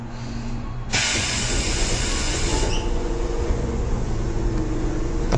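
Stopped Tobu 10000 series train venting compressed air from its pneumatic system: a sudden loud hiss starts about half a second in and eases after a couple of seconds, over the car's steady low hum.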